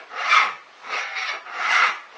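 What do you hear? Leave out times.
Hand-filing the cutters of a chainsaw chain.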